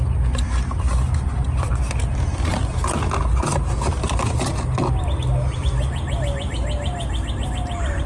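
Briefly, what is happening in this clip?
Birds chirping over a steady low hum, with scattered sharp clicks and knocks.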